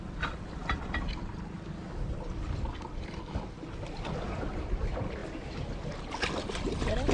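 Wind buffeting the microphone and water slapping against a small boat's hull, with a few small clicks from the fishing tackle. Near the end a hooked fish splashes at the surface beside the boat.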